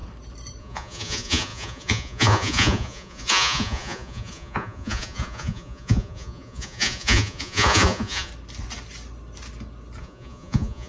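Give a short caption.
Knife cutting Brussels sprouts in half on a wooden cutting board. Each sprout gives a short cluster of sharp knocks as the blade goes through and strikes the board.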